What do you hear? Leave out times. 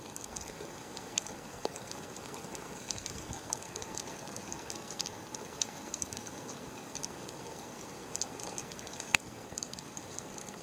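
Underwater reef ambience: a dense, continuous crackle of snapping shrimp heard through an underwater camera.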